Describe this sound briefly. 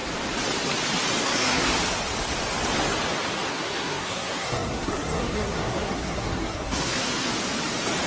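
Ocean surf washing onto a beach: a steady rushing that swells and eases.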